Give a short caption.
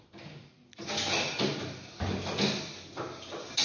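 Electric stair-climbing hand truck working a refrigerator along concrete steps: its motor runs in spells, with repeated clunks and scraping knocks as the wheels go over the step edges, and brief pauses between spells.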